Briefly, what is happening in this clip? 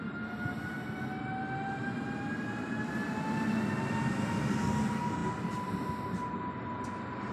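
Electric train accelerating along the platform.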